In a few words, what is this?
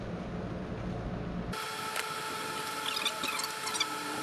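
soil pouring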